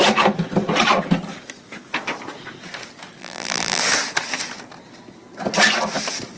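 Paper strip being handled and pulled over the rollers of a homemade wooden feed machine: bouts of rattling and knocking from the frame and rollers, with a rustle of paper about three and a half seconds in.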